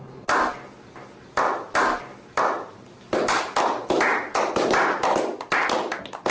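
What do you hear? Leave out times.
A small group of men giving a slow clap.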